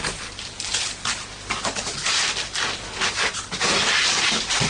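Cardboard box and polystyrene packing rustling and scraping as they are handled and pulled apart. The scrapes come irregularly, with louder stretches about halfway through and again near the end.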